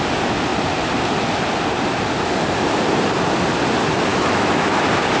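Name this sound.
surf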